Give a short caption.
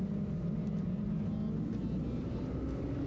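Motorcycle engine running steadily at highway speed, with wind rushing over the camera's microphone.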